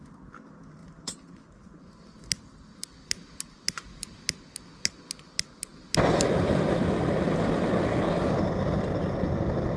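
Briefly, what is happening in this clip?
A run of sharp clicks.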